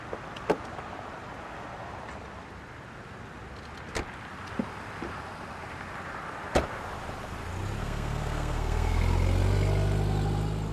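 A few clicks and knocks of a van's door and fittings, the sharpest about six and a half seconds in. Then the van's engine pulls away, rising in pitch. Near the end it settles into a muffled low drone heard from inside the cabin.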